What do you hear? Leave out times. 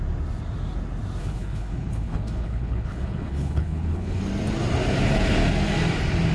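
The 2-litre four-cylinder turbodiesel of a BMW 320d E90 with a Supersport sport exhaust, heard from inside the cabin while driving.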